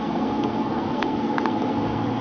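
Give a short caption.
Steady electrical hum and fan whir from a running xenon arc lamp rig, powered by an arc welder and cooled by a small fan, with a few faint clicks.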